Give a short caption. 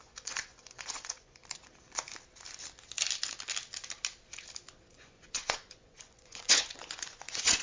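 A foil-wrapped 2006 Fleer Ultra trading card pack being torn open by hand.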